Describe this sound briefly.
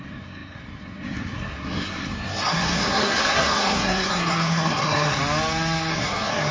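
Fire engine idling with a steady hum, with five sharp knocks of gear being handled.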